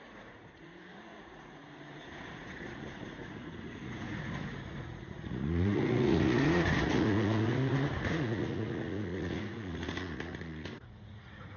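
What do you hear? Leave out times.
Mitsubishi Lancer Evolution rally cars with turbocharged four-cylinder engines at full speed on a gravel stage, revving hard with the pitch climbing and dropping at each gear change and lift, and short sharp cracks over the engine.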